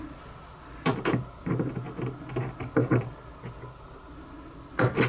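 A small metal hand tool clicking and tapping against the small metal tabs of a butane lighter's filler valve as they are pressed and bent over. The clicks come irregularly, with the sharpest pair about four and a half seconds in.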